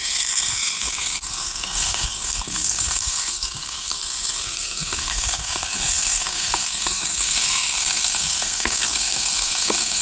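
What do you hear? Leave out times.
Steaks and sausage patties sizzling in a hot cast-iron frying pan.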